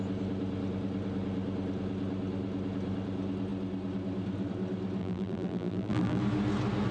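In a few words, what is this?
truck engine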